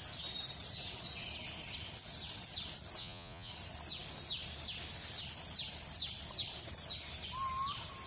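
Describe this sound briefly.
Wild birds calling over a steady high-pitched insect drone.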